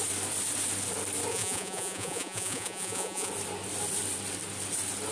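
Plastic carrier bag rustling and crinkling as raw chicken pieces are mixed by hand with a wet masala marinade inside it.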